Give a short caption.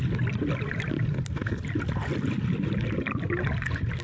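Underwater ambience picked up by the camera: a steady, muffled rush of water with dense faint crackling.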